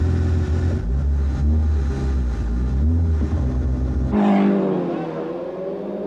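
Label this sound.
rally car engine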